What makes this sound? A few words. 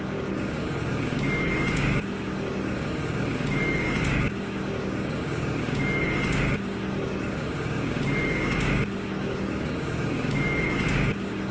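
background music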